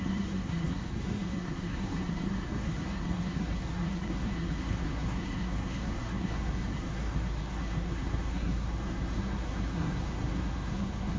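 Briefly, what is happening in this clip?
Helicopter engine and rotor running steadily, a loud, even drone.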